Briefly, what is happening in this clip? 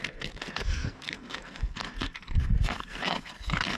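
Ice axes and kicked boots biting into firm snow, an irregular run of crunching strikes and low thuds as a climber works up steep snow.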